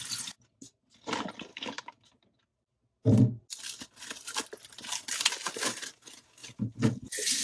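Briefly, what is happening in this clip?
Kitchen tap running into a stainless steel sink as vegetables are rinsed under it, a steady hiss.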